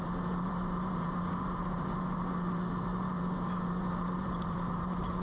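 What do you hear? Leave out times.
Nissan Micra K11 1.3's four-cylinder rally engine running under load over steady road noise.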